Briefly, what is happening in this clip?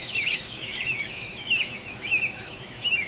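Many small birds chirping and twittering, with stretches of a high, fast-pulsing insect trill.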